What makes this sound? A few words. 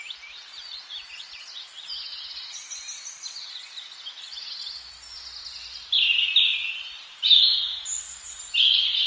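bird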